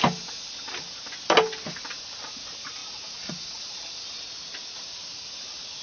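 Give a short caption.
A machete blade chopping into a bamboo post in irregular sharp knocks, hacking out a mortise hole.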